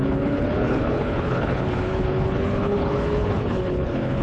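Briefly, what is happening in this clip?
Pro Truck stock-car race engine heard from inside the cockpit at racing speed.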